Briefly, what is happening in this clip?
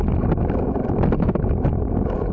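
Wind rushing over the microphone of a camera on a moving bicycle, with the rumble and rattle of the bike rolling over pavement.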